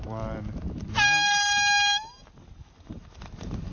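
One loud, steady-pitched air horn blast about a second long, its pitch sagging slightly as it cuts off. It sounds during the count of seconds to a sailing race start, over wind noise on the microphone.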